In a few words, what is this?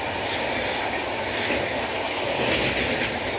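train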